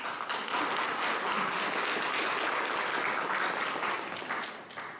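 Audience applauding in a large hall, many hands clapping together and dying away near the end.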